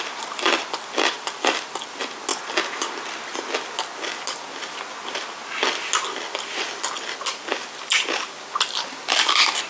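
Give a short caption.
Crunching bites into a whole carrot and chewing, heard as many irregular sharp cracks.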